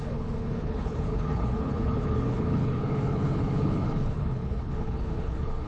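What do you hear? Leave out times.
City transit bus running, heard from inside the cabin.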